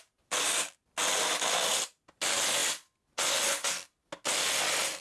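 Cordless impact wrench hammering in a run of short bursts, most under a second, with brief silent gaps between them, as it spins out the 10 mm bolts holding an old blade spindle to a John Deere mower deck.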